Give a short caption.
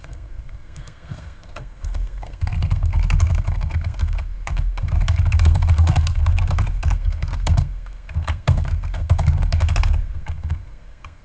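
Typing on a computer keyboard: bursts of rapid keystrokes with short pauses between.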